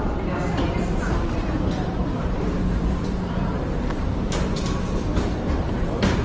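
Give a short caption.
Baggage hall ambience.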